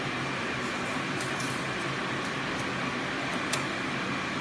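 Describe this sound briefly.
Steady mechanical hum.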